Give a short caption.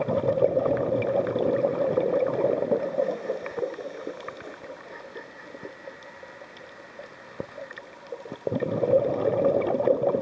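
A scuba diver's regulator breathing underwater.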